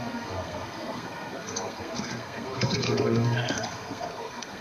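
Typing on a computer keyboard: light, irregular key clicks. A brief, louder low sound comes about two and a half seconds in.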